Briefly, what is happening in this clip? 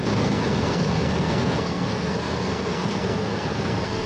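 Sacramento Southern Railroad excursion train rolling along the track at steady speed, heard from aboard.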